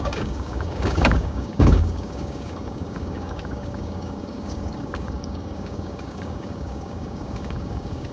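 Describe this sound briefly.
Knocks and clatter of a lobster pot being handled aboard a small open boat.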